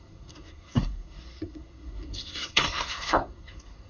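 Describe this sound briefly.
Mostly near silence.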